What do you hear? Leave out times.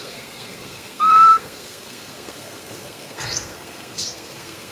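Birds calling outdoors: many short high chirps scattered throughout.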